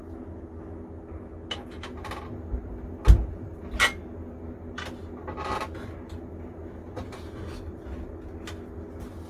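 Handling knocks and clatters of a wooden shelf board on metal shelf brackets as it is fitted by hand: a few sharp knocks between about one and a half and five and a half seconds in, the loudest about three seconds in, over a steady low hum.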